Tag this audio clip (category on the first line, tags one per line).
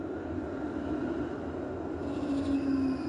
Sound effects > Vehicles
tram
transportation
vehicle